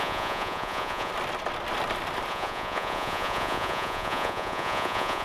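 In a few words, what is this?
rain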